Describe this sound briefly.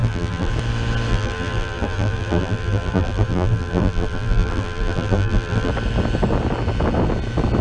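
Small outboard motor running steadily at speed, pushing an aluminum jon boat, with wind buffeting the microphone and water rushing past the hull.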